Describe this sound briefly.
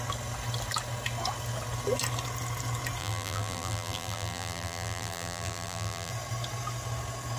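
KitchenAid stand mixer motor running steadily, driving the fruit and vegetable strainer attachment, with wet squishing and dripping as soaked tomatoes are pressed through and juice runs into the bowl.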